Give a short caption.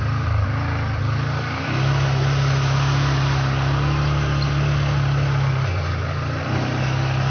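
CFMoto CForce 550 ATV's single-cylinder engine running while riding.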